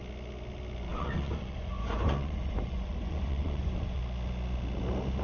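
Komatsu SK815-5N skid steer's diesel engine running steadily, with a couple of sharp knocks and a short high beep about one and a half seconds in.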